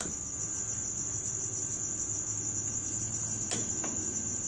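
A steady high-pitched trill, like an insect's, runs throughout over a faint low hum. A spatula stirs rice in a metal pot and knocks against the pot twice: lightly just after the start and more sharply about three and a half seconds in.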